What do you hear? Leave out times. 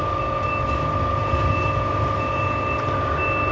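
Three-phase industrial door motor running steadily as it drives toward its down limit: a low hum with a steady whine.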